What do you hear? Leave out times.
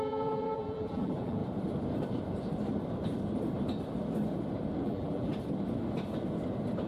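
ALCO diesel locomotive's horn sounding on one steady note from the head of the train.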